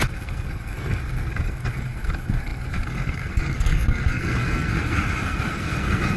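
Motorhome driving on a paved road: a steady low rumble of engine and tyres with wind hiss, and a few sharp knocks.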